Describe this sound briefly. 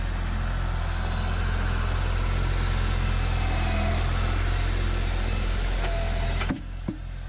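Compact tractor's engine running steadily while it carries a log in its front grapple.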